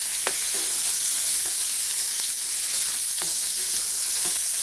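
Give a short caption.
Pepper-crusted beef tenderloin steaks sizzling steadily in clarified butter and olive oil in a skillet, with a few sharp clicks and pops as metal tongs turn them over.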